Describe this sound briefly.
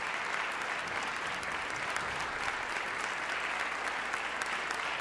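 Audience applauding.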